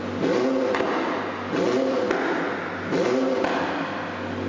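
McLaren 720S's 4.0-litre twin-turbocharged V8 blipped three times while standing still, each rev rising and falling back with a sharp crack as it drops. Near the end it settles to a steady idle.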